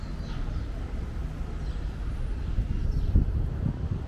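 Outdoor ambience dominated by a low, unpitched rumble of wind buffeting the microphone, swelling in a couple of gusts in the second half.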